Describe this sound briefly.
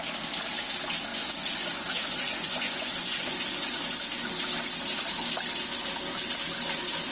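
Water running steadily from a tap into a basin, a constant splashing hiss.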